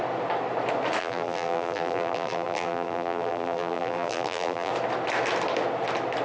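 Stiff lynx hide crackling and rustling in irregular clicks as it is worked inside out over the head by hand, over a steady hum.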